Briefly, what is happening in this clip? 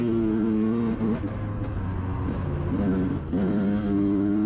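Yamaha YZ125 single-cylinder two-stroke dirt bike engine revving high under throttle.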